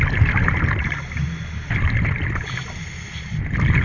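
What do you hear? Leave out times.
Scuba breathing underwater through a regulator.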